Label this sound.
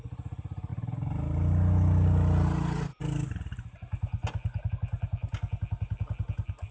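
motorcycle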